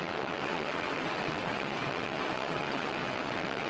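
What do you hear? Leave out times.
Fast-flowing shallow stream rushing over rocks: a steady, unbroken rush of water.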